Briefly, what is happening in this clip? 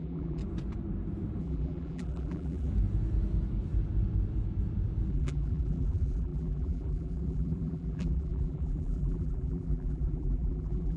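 Steady low rumble of a car driving, heard from inside the cabin.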